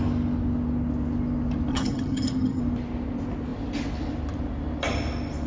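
Sharp metal knocks and clunks from a T-handle chuck key working the jaws of a large lathe chuck clamped on a steel tube: a loud one at the start, a few smaller ones about one and a half and three and a half seconds in, and another loud one about four and a half seconds in. Under them a steady low machine hum fades about two and a half seconds in.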